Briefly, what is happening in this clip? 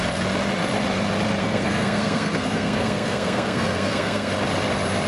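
Caterpillar D7R crawler bulldozer's diesel engine running steadily under load as it pushes dirt: a loud, constant drone with a low hum beneath it.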